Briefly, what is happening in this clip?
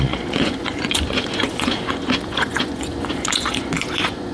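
Close-up eating sounds of sauce-coated fried chicken drumsticks: irregular biting, crunching of the fried coating and chewing, with many small crackles and smacks. A faint steady hum runs underneath.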